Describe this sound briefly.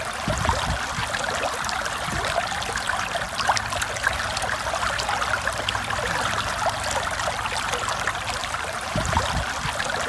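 Aquarium water trickling and splashing steadily. A few faint low bumps come and go.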